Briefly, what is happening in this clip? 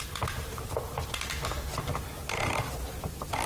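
Irregular light clicks and rattles of metal and plastic as the bar, chain and side cover of an EGO CS1800 cordless chainsaw are fitted back together by hand.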